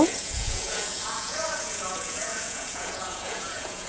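Thick spice paste of ground sesame and cashew-almond frying in oil in a nonstick kadai, with a steady sizzle as a spatula stirs it. The masala is being sautéed (kosha) to cook it down.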